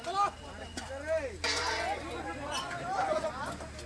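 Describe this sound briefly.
Several people talking and calling out over one another, with a steady low hum underneath and a few short clicks.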